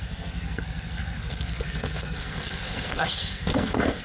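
A shrink-wrapped cardboard box being handled: faint clicks and plastic rustle, then a few sharp knocks in the last second as the box is picked up and set against the others, over a steady low hum.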